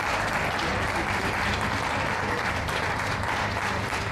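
Audience applauding, slowly dying down.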